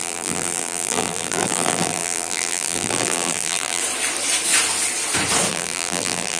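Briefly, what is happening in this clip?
Liquid pouring and splashing into a pot in a kitchen, in a few uneven gushes.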